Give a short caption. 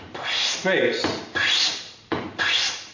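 Metal hand plane taking shavings off the face of a wooden board.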